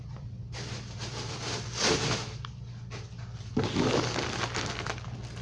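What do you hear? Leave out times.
Sheets of newspaper crinkling and rustling in irregular bursts as they are folded around bunches of leafy greens.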